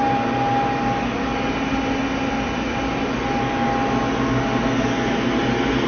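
Steady hum of machine-shop machinery, with a faint high whine that comes and goes.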